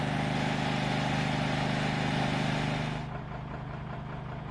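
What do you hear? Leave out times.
A vehicle's engine idling steadily.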